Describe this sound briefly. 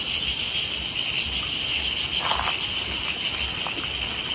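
Steady high-pitched drone of forest insects, one unchanging pitch throughout, with a faint low rumble underneath.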